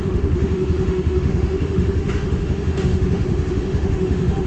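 Honda Dio 110 scooter's single-cylinder engine idling steadily, with two faint clicks about two and three seconds in.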